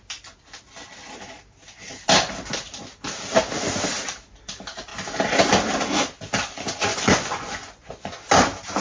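Small cardboard box being handled and cut open with a knife. Starting about two and a half seconds in, there are stretches of scraping and rustling cardboard and tape, with three sharp knocks, the loudest near the end.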